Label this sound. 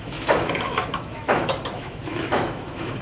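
padlock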